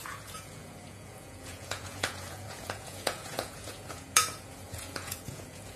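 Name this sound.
chopsticks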